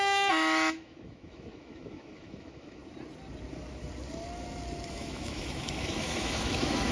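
A vehicle horn sounds once, briefly, a higher note dropping to a lower one. Then a Fendt 724 tractor's six-cylinder diesel engine grows steadily louder as it approaches and passes close by.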